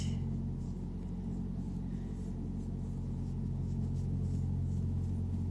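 A steady low hum, with faint soft rustles of cotton yarn being worked with a crochet hook.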